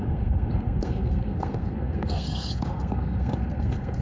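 Tennis ball hit by racket strings and bouncing on a hard court during a doubles rally: a few sharp pops, the loudest about three seconds in.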